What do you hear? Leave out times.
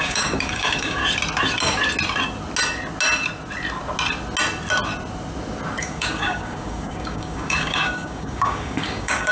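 Metal spoon stirring cherry syrup in a glass bowl, clinking irregularly against the glass as water is mixed in to thin the syrup.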